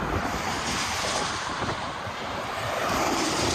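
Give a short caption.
Heavy highway traffic with tractor-trailers passing one after another.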